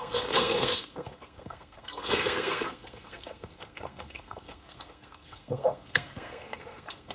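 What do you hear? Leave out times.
Close-miked eating: a man slurping, smacking and chewing spoonfuls of braised meat and rice.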